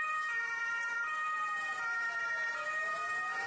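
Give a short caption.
Several emergency-vehicle sirens sounding at once: two-tone Martinshorns stepping back and forth between two pitches, overlapped by wail sirens slowly rising and falling.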